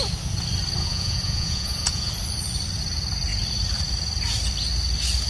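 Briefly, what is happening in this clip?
Outdoor forest ambience: a steady high insect drone over a low rumble.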